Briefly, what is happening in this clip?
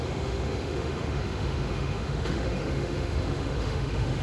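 Epson SureColor wide-format printer running as it prints vinyl wrap film, with its dryer fans: a steady, unbroken machine whir with faint high tones on top.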